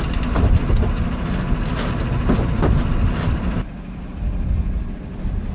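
Truck engine idling, with a few knocks and clatters over its steady hum. About three and a half seconds in, the sound suddenly drops to a quieter low rumble.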